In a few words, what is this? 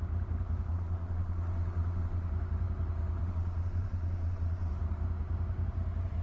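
ATV engine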